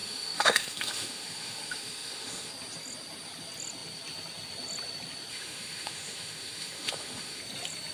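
Shallow muddy pond water trickling and lapping, with one sharp click about half a second in.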